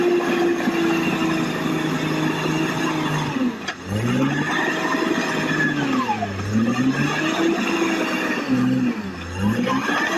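Crawler bulldozer's diesel engine running at a steady pitch for about four seconds, then dipping and rising and falling in repeated swells about every two seconds as it is revved and loaded.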